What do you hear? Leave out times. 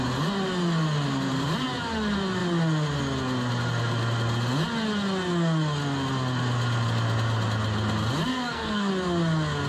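TM KZ-R1 125 cc two-stroke shifter kart engine, heard onboard.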